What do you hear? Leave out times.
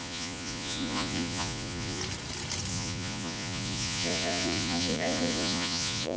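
Masala-marinated small whole fish frying in hot oil in a kadai, a steady sizzle as more pieces are laid into the oil.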